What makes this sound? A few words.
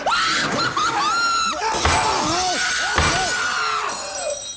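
screaming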